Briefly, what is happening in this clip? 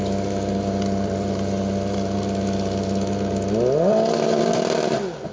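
Drag-racing motorcycle engines.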